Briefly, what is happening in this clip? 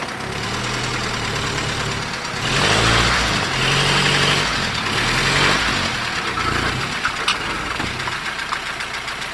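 FSC Żuk A11 van's engine running as the van drives and manoeuvres, its pitch rising and falling with the throttle.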